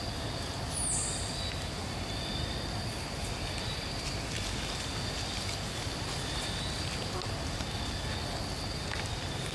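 Outdoor ambience: a steady low rumble with a faint, thin, high insect drone, a short high falling chirp about a second in, and a few light clicks.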